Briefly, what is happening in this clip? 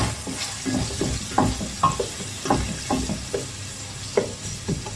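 Chopped onion sizzling in hot oil in a stainless steel pot while a wooden spoon stirs it, the spoon scraping and knocking on the pot bottom in short strokes. The onion is being sautéed to light brown.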